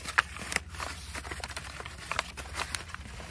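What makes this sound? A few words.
ferro rod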